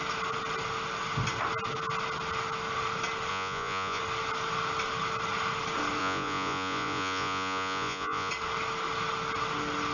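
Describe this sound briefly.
Automated pallet nailing line running: a steady machine hum with scattered knocks and clatters.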